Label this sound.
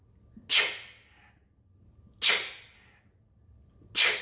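breathing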